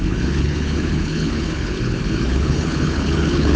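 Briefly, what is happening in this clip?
Sport motorcycle engine heard from the rider's own bike while riding.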